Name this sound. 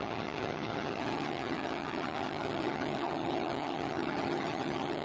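fire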